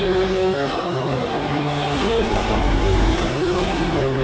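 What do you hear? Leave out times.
Ford Bronco's engine held at high revs through an all-wheel-drive burnout.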